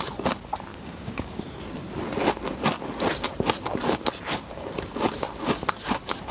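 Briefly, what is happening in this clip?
Close-miked crunching and chewing of powder-coated shaved ice, a rapid run of crisp crackles.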